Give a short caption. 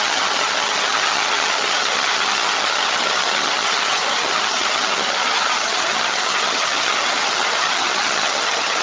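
Kubota ER470 combine harvester working close by, cutting and threshing lodged rice: loud, steady machine noise with no let-up.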